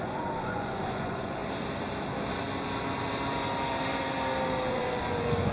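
Radio-controlled model P-51 Mustang flying overhead, its motor a thin whine that slides down in pitch as it passes, twice, over a steady hiss.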